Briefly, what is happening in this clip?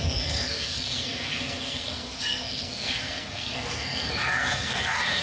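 Many birds chirping and calling over a steady low background rumble.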